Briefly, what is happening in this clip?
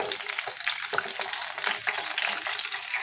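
Ragi-batter fritters deep-frying in hot oil: a steady crackling sizzle, with a few light knocks scattered through it.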